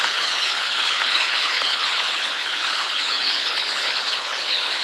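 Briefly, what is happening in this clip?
A large flock of blackbirds calling together in the trees: a dense, steady din of many overlapping chirps.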